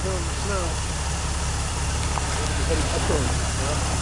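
A vehicle engine running steadily with a low rumble, with faint voices over it.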